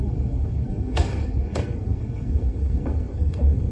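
Low, uneven rumble of wind on a phone microphone, with two sharp clicks about a second in and a fainter click near the end.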